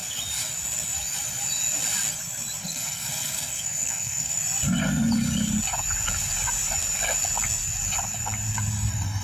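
A lion gives a single low growl, about a second long, halfway through, over a steady high whine. A low steady hum starts near the end.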